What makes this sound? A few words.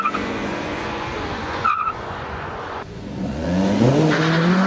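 car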